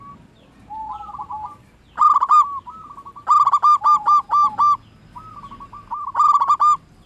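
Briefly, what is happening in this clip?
Local-strain zebra dove (perkutut) singing. It gives repeated phrases of rapid, pulsed coos, some ending on a lower note.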